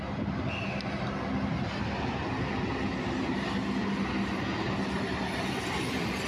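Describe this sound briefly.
A passenger train passing close.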